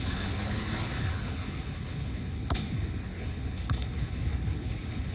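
Two sharp slaps of a volleyball being struck by hand, about a second apart, as in a bump and set during a rally, over a steady low rumble.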